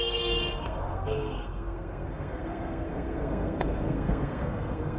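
Passing road traffic, a steady rumble of vehicles. A high pitched tone sounds for about the first second, and a single sharp click comes near four seconds in.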